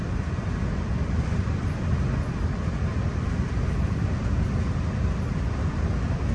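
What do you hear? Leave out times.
Walt Disney World Mark VI monorail running, heard from inside the cabin.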